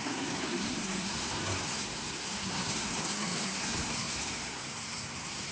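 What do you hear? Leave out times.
An automatic wood lathe runs with a steady motor hum while its cutter shaves the spinning wooden blank.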